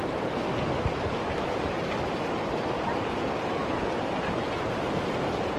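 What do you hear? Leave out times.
A muddy flash-flood torrent rushing down a swollen river: a steady, dense rushing of fast floodwater, with heavy rain falling.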